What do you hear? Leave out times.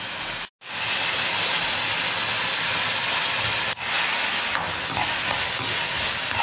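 Cut lemons sizzling as they fry in hot coconut oil, with a metal spoon stirring them and now and then clicking and scraping on the pan.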